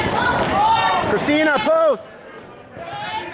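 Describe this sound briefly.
Indoor basketball game: a ball bouncing on the court, sneakers squeaking and players and spectators calling out, echoing in a large hall.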